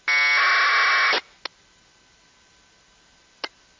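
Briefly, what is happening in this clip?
An APRS data packet received on 144.390 MHz narrowband FM through an RTL-SDR and SDR#.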